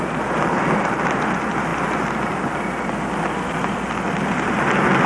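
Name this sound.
car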